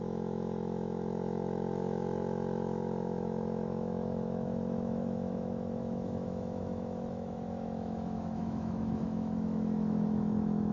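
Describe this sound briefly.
Honda CB125R's single-cylinder four-stroke engine breathing through a Leovince LV ONE Evo aftermarket muffler, heard from on the bike as it is ridden.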